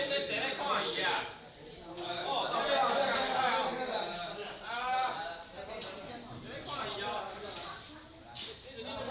坂里大宅, Beigan Township - in the Old houses
Tourists, Old houses
13 October 2014, ~15:00